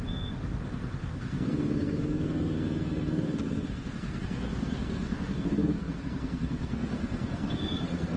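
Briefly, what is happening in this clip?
Kawasaki Ninja sport-bike engines running at idle with a steady exhaust putter.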